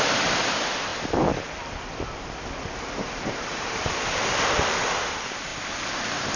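Small waves breaking and washing up a beach, with wind buffeting the microphone. There is a single low thump about one and a half seconds in.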